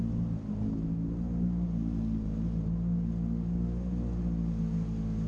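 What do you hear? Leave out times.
Polaris RZR 900 side-by-side's engine running steadily under load, pitch rising and dipping slightly, as the machine drives through a deep trail puddle with water splashing and spraying around it.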